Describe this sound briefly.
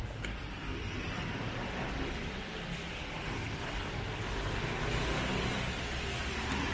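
Car traffic passing on a wet street: a steady rush of tyres on wet asphalt over the low running of the engines.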